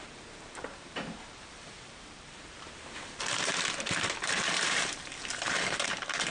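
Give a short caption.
Plastic bags of frozen food crinkling and rustling as hands rummage through them in a freezer compartment.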